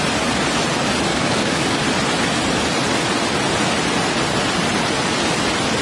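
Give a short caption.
Waterfall and rock cascades rushing steadily, an even, unbroken hiss of falling water.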